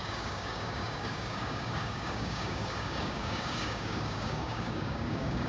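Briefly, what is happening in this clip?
Steady hiss and rumble from a steam tank locomotive standing in steam, with no distinct beats or whistles.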